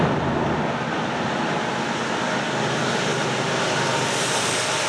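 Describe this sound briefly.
Long intermodal stack train rolling across a steel girder bridge: a steady rumble of wheels on rail with squealing wheels.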